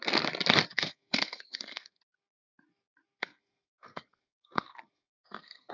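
A plastic biscuit packet crinkling for about two seconds as a bear-shaped chocolate shortbread biscuit is pulled out. After a short pause come crisp bites and crunchy chewing of the biscuit, about five separate crunches.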